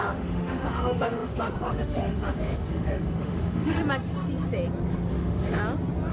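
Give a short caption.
A woman talking over the steady low hum of a cruise boat's engine running.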